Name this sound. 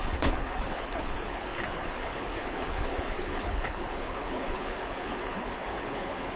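wind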